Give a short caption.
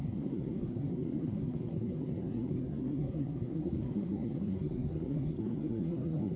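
Steady cabin noise of a Boeing 737-700 in flight, heard from a window seat over the wing: a constant low rumble of the CFM56 engines and the airflow around the fuselage.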